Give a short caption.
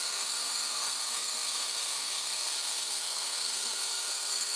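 CNC router spindle running at high speed with a steady whine, its small bit milling a curved profile into a wooden board.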